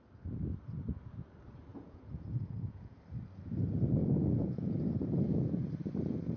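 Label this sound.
wind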